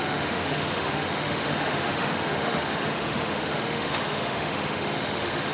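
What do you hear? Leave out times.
Heavy diesel construction machinery running steadily while a long-front demolition excavator tears at a building.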